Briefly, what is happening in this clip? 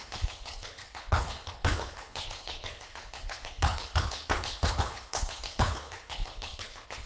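Tap shoes with metal taps striking a wooden floor in a tap dance: a quick stream of sharp taps with louder accented strikes scattered through.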